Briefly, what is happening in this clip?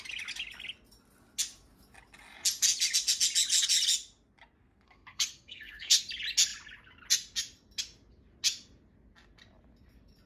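Budgerigars chattering and warbling.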